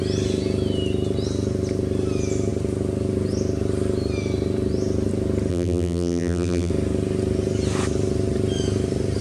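Steady low engine-like hum running throughout, with many short, quick bird chirps over it. There is one brief click a little past seven and a half seconds in.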